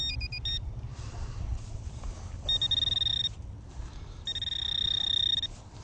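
Handheld metal-detector pinpointer beeping: a quick run of high beeps changing pitch near the start, then two steady high alert tones, the second longer, as it sounds off on a buried metal target.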